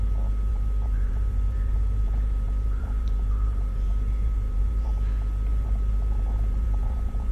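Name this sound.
hum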